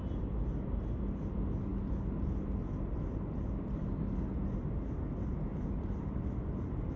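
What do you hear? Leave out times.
Spinning reel being wound in during a lure retrieve.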